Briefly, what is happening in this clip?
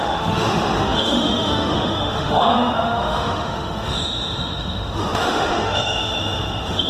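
Squash ball being struck and bouncing off the court walls and floor during play, with an echo in the hall.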